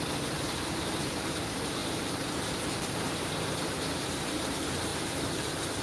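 Water tanker truck's engine and pump running steadily while a hose sprays water onto plants, a continuous even noise with no change.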